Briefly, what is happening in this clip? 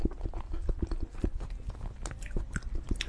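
Close-miked eating sounds. A metal spoon clicks and scrapes in a cream-filled chocolate shell, and the shell crunches as it is broken and bitten, with chewing.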